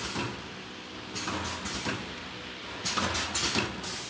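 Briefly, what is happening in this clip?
Vertical stick-pack packaging machine running, its filler and sealing mechanism clacking in a fast, regular cycle over a steady machine hum.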